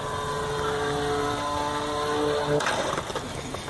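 Electric motor and propeller of a foam RC model plane (FT Duster) humming steadily in flight. About three-quarters of the way in there is one sharp click, and the hum stops.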